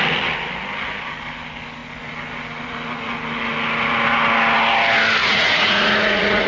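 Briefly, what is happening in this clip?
1950s Grand Prix racing car engines running at speed. The first car is loud.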